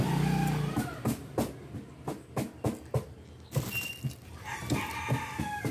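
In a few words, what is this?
rooster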